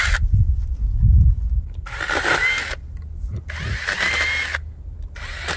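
Sainlogic 6-inch 21-volt cordless mini electric chainsaw switched on in short bursts of about a second, its motor whine rising as the chain spins up: one burst stops about half a second in, then three more follow. A low thump about a second in.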